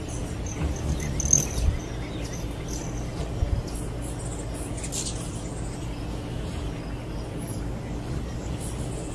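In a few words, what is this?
cricket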